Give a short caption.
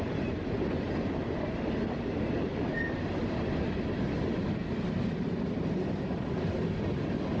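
Freight train of covered hopper cars rolling steadily past, a continuous, even rumble of cars and wheels on the rails.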